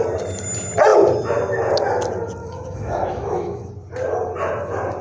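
Dogs barking in a shelter kennel, the barks overlapping and continuous, with the loudest bark about a second in.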